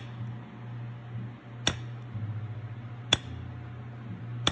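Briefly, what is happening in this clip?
A shoemaker's hammer tapping a hand tool against a shoe sole.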